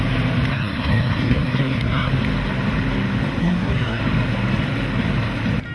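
Engines of boats passing close by, running as a steady low drone with a rushing noise of wind and water over it. The sound drops off abruptly near the end.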